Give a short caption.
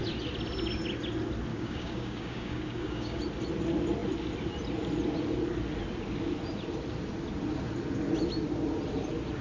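Small birds calling now and then over a steady low background rumble.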